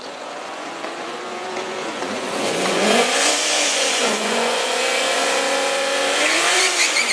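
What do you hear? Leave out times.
Supercharged 6.2-litre Hemi V8 of a Dodge Challenger SRT Hellcat revving hard in a burnout with tyres squealing.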